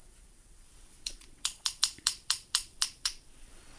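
Paintbrushes tapped against each other to flick green watercolour onto the paper as splatter: a quick, even run of about a dozen light clicks, about six a second, starting a little over a second in.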